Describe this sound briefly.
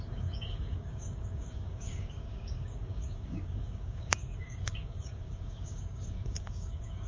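Small birds chirping and twittering in many short high calls over a steady low wind rumble.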